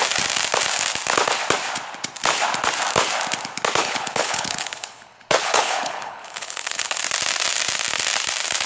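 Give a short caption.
Fireworks going off: dense, rapid crackling and popping with sharp bangs over a hiss.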